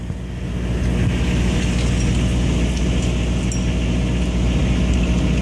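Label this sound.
truck engine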